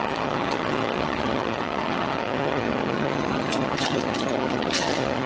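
A 2022 Volvo VNL 760 semi truck's diesel engine running at low speed with a steady hum as the truck creeps along, heard from inside the cab. A few short clicks and a brief hiss come near the end.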